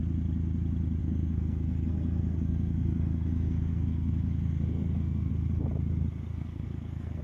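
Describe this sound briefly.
The five-cylinder engine of a 2005 Chevrolet Colorado idling steadily with a low, even sound.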